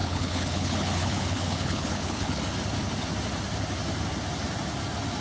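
Tractor engine running under steady load, driving a tractor-drawn straw reaper that chops wheat stubble into bhusa and blows it into a trolley: a steady low engine hum beneath a wide, even hiss from the machine.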